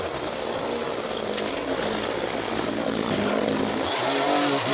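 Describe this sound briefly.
Handheld gas string trimmer running, cutting grass, its engine speed dipping and rising several times as the throttle is eased and opened again.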